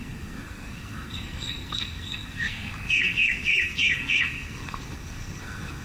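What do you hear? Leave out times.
A bird calling: a few faint high notes.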